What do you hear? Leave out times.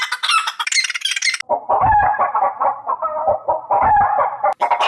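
Chicken clucking and rooster crowing, digitally altered: first a quick run of short, sped-up, high clucks and crows.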